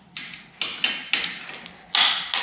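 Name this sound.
torque wrench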